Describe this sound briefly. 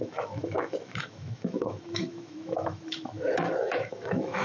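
Close-miked eating with the fingers: wet chewing and lip smacks, and fingers squishing rice and chicken curry, heard as irregular short clicks and squelches.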